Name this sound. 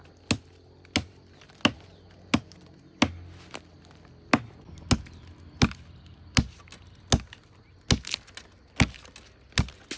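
machete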